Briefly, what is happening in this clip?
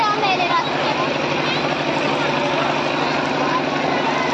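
A steady low droning hum with a fast even pulse, machine-like, under scattered crowd voices.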